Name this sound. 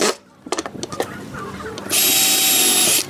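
drill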